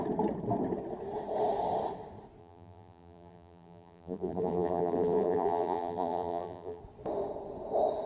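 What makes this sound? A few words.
scuba bubbles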